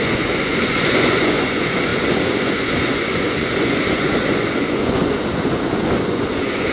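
Steady wind rush and road noise from a BMW R1200RT touring motorcycle cruising at highway speed, with wind buffeting the microphone.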